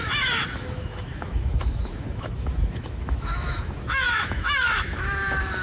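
Crows cawing: one harsh call at the start, then a run of about four caws in the second half.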